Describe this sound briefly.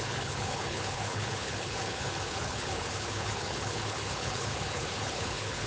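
Meat and onions sizzling in a hot wok.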